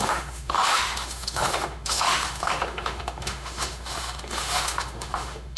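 Hands tossing raw green beans coated in soy sauce marinade on a parchment-lined baking sheet: rustling, clicking scrapes as the beans tumble over each other and the paper, in repeated uneven strokes.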